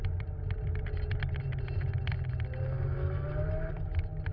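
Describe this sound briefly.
Beaster BS11 electric scooter riding: a steady low rumble from wind and the road.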